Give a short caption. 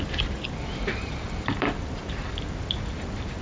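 Small clicks and taps of an airsoft rifle's trigger mechanism being handled during reassembly, parts knocking against the housing and the clamped locking pliers.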